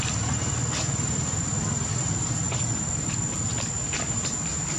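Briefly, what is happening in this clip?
Steady outdoor background noise.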